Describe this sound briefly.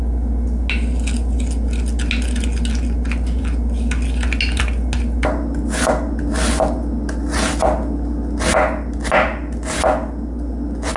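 Chef's knife slicing onion, carrot and cabbage on a cutting board.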